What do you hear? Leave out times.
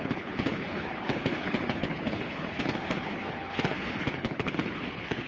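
Low-altitude fireworks going off without a break, a dense run of crackling and sharp reports between tall city buildings.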